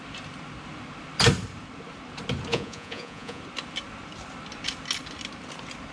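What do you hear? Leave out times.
Keys jangling and scattered metallic clicks and knocks as the locks are unlocked and taken off Torklift FastGun tie-downs on a truck camper.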